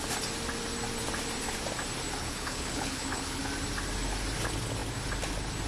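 Scania Citywide city bus driving, heard from the driver's seat: a steady low running rumble with irregular light rattles and clicks from the cabin.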